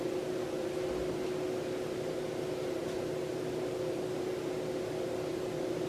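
Steady machine hum holding a constant mid-pitched tone over a faint hiss.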